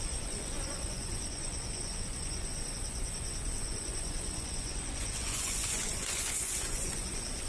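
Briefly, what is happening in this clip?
Steady high-pitched insect drone, two constant tones held throughout.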